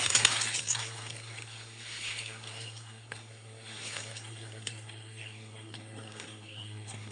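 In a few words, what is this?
rustling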